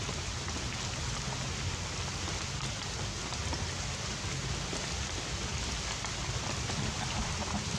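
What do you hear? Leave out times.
Steady light rain falling on leaves and ground, with scattered small drip ticks and a low rumble underneath.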